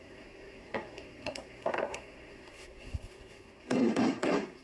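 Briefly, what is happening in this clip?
Metal madeleine baking pan knocking against a wooden counter: a few light taps.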